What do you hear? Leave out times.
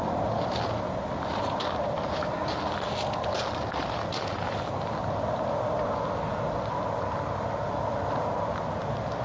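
Footsteps of a person walking along a street, heard as irregular soft clicks over a steady low background noise.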